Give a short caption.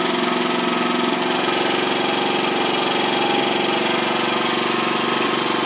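Small engine idling steadily, an even hum that does not change.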